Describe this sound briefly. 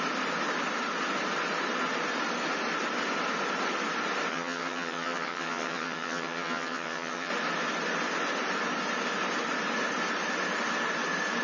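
Lohia LSL6 circular looms running, weaving tubular polypropylene raffia fabric: a loud, steady mechanical din with a high, even whine over it.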